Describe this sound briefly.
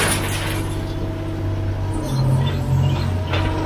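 Komatsu PW30 wheeled excavator's diesel engine running under hydraulic load while the bucket and thumb swing a grab of scrap metal.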